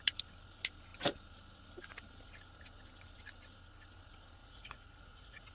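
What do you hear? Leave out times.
Small parts of a Wahl cordless detailer trimmer being handled.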